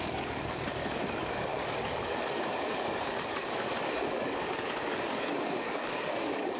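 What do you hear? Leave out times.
Diesel locomotive hauling passenger coaches past at speed.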